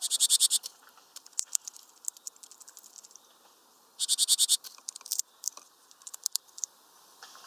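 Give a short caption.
Great tit pecking and tapping at the feeder perch.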